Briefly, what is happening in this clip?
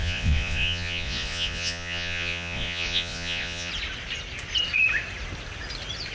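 Small birds chirping and calling off and on in the background.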